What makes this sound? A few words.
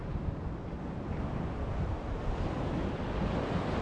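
ocean waves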